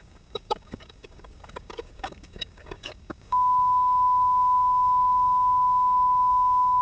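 Scattered clicks and knocks of metal parts being worked by hand, then, about three seconds in, a steady 1 kHz censor beep that holds for about four seconds and is the loudest sound, covering a curse.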